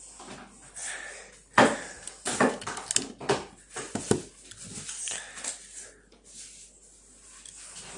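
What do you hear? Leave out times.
Plastic LEGO bricks clicking and clattering as they are handled and pressed together, a stream of irregular sharp clicks with short quiet gaps.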